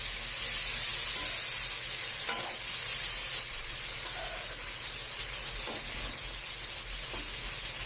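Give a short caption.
Bean sprouts and beef sizzling steadily in a hot metal wok while a spatula stirs and turns them, with occasional faint scrapes of the spatula against the pan.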